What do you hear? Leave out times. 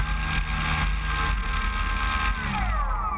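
RC float plane's electric motor and propeller running at taxi speed with a steady whine that steps in pitch.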